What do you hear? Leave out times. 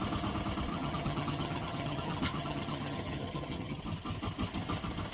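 Motor of an outrigger fishing boat running steadily with a fast, even chugging.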